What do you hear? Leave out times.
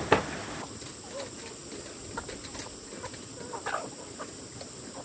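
Chickens clucking now and then.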